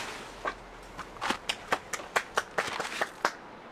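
One person clapping hands: a run of about a dozen sharp claps, roughly four a second, starting about a second in and stopping shortly before the end.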